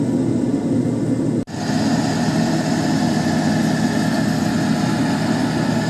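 Steady mechanical hum of a running workshop machine, which cuts out for an instant about one and a half seconds in.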